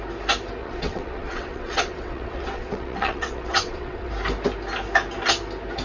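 Scattered light clicks and knocks, about a dozen at irregular intervals, from handling around a small pull-start dirt bike whose engine has failed to start and is not running.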